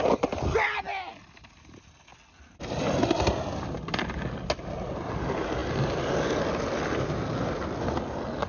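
Skateboard on a concrete park: the loose board clattering onto the ground as a trick is bailed. After a short lull, the urethane wheels roll steadily across the concrete, with a sharp clack about four and a half seconds in and a few more near the end.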